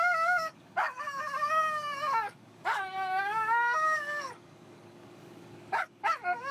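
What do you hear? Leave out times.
Siberian huskies howling in long, wavering calls, one after another with several voices overlapping at times, inside a car cabin over a low road hum.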